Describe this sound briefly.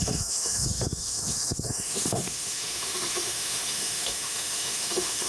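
Water spraying steadily from a hand-held shower head onto a small dog's wet coat in a tub.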